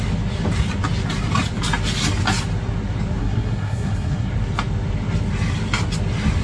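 A steady low machine hum, with light clicks and scrapes from a metal spoon as minced chicken filling is scooped onto wonton wrappers in a foam box.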